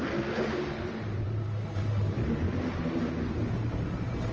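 Monster truck engines running loud in an indoor arena, a steady deep engine sound with no break.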